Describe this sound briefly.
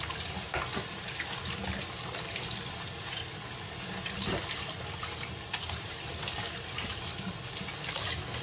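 Dishes being washed by hand in a stainless steel sink: tap water running steadily, with scattered clinks and knocks of plates, bowls and plastic containers being rinsed and set down.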